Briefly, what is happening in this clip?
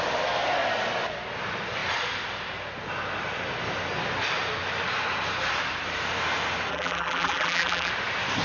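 Ice hockey play up close: skate blades scraping and carving the ice, with sharp clacks of sticks and puck and occasional thuds.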